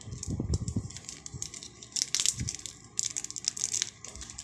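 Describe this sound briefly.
Plastic packet being torn open and crinkled by hand: irregular crackling and rustling with dull handling bumps.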